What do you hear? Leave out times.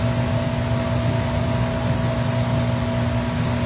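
Steady electric hum of the over-the-range microwave's vent fan above the stove: a constant low drone with a few steady tones and even airy noise, unchanging throughout.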